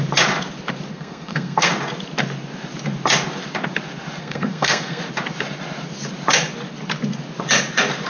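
1.5-ton aluminum racing floor jack being pumped by its long handle to lift a car. Each stroke gives a sharp click about every second and a half, six or so in all, with lighter ticks in between.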